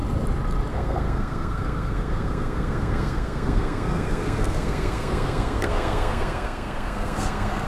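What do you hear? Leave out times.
Steady wind buffeting on the microphone and road noise from a motorcycle riding at speed, with a faint steady tone running underneath.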